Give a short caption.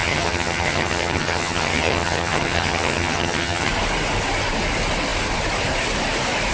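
Heavy downpour: a loud, steady rush of rain falling on pavement and trees.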